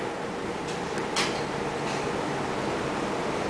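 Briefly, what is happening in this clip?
Small lawnmower engine running steadily on 100% HHO (oxyhydrogen) gas, a loud continuous mechanical noise.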